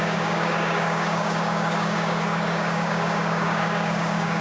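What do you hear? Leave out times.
John Deere 9750STS combine harvester running steadily while harvesting wheat: a constant low engine-and-machinery hum with an even hiss over it.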